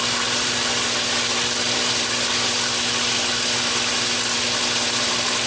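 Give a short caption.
Melted margarine sizzling steadily in a hot skillet on an electric coil burner, an even hiss with a few small pops.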